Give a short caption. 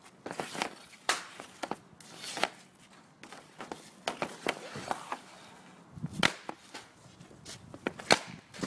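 Hockey shooting practice: Bauer TotalOne NXG and Vapor APX sticks clacking on pucks and on a shooting pad in an irregular run of sharp hits, sometimes several in quick succession.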